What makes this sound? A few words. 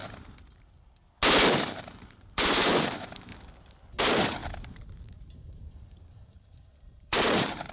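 rifle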